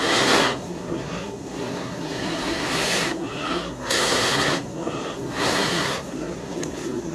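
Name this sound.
blowing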